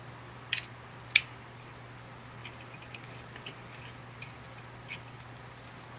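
Two sharp plastic snaps about half a second apart, about half a second in, then a scatter of lighter clicks: Gundam model kit parts being cut from the plastic runner with nippers and handled. A low steady hum runs underneath.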